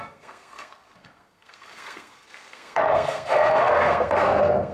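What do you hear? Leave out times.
Flat stone floor slabs being shifted and fitted by hand: stone scraping across the floor and clunking against stone in irregular bursts.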